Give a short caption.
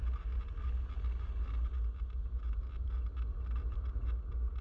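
Steady low rumble of wind buffeting and road vibration on the microphone of a handlebar-mounted camera, as a bicycle rides along a paved street.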